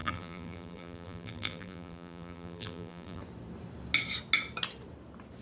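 Metal knife and fork clinking and scraping against a ceramic plate. There are a few sharp separate clicks, then a louder cluster of clinks about four to four and a half seconds in.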